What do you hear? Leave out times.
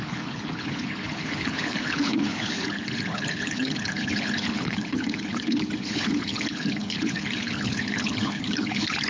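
Water trickling and sloshing in a bait cooler as a hand stirs through it after live baitfish, with small handling clicks throughout.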